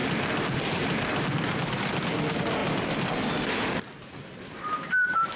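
Boxing-gym din from a film soundtrack: a dense clatter of many punches and knocks, cutting off suddenly about three and a half seconds in. A brief squeak follows near the end.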